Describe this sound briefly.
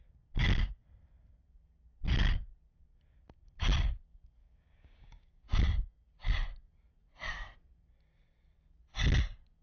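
A girl's heavy breathing.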